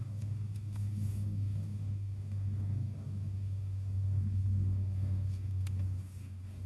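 A steady low hum, with a few faint ticks and two brief soft hisses.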